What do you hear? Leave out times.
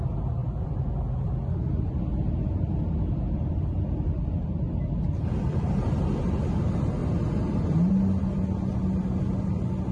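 Infiniti Q50's twin-turbo V6 with an aftermarket exhaust, droning steadily at highway cruise, heard from inside the cabin over tyre and road noise.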